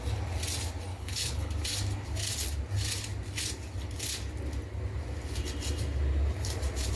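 Kitchen knife cutting an onion: irregular sharp strokes against a cutting board, about two a second, pausing midway and starting again near the end, over a steady low hum.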